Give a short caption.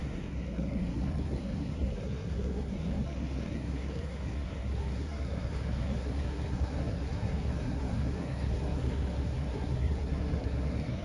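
Link-Belt 145X4 excavator's diesel engine running at a steady idle, a constant low hum.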